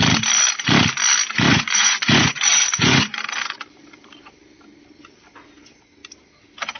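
Small brush-cutter engine being pull-started with its recoil starter: five quick pulls about 0.7 s apart, each cranking the engine with a whirr, but it never catches and falls quiet after the fifth. The engine is rusty and is suspected of making no spark.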